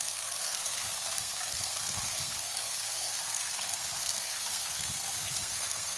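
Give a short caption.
Steady rush of flowing water, an even hiss that does not change.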